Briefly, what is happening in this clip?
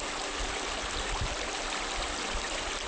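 Shallow mountain stream running and splashing over rocks, a steady rush of water with occasional low thumps.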